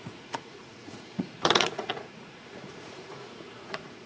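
A shrink-wrapped cardboard box of trading cards being slid across a table and set down. There are a few light knocks, and one loud scraping rustle about one and a half seconds in.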